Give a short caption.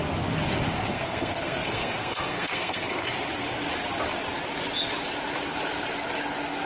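Street ambience as a low-floor articulated tram rolls in along the street rails.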